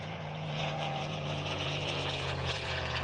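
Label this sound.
engine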